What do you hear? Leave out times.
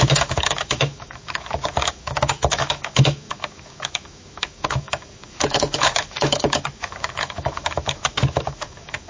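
Touch typing on a Realforce 87U tenkeyless keyboard with Topre switches: runs of quick keystrokes in bursts, broken by short pauses.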